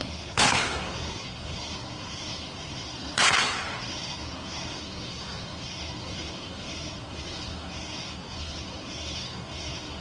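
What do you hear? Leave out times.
Three sharp firework bangs, each with a short echoing tail.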